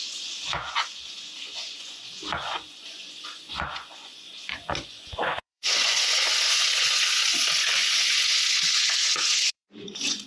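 A kitchen knife strikes a cutting board several times while slicing strawberries, over a faint sizzle. About five and a half seconds in, pompano fillets sizzle loudly in a frying pan for about four seconds, then stop abruptly. Near the end, a quick run of clicks comes from a black pepper grinder being twisted.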